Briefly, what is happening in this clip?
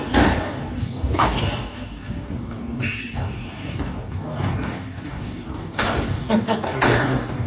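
A squash rally.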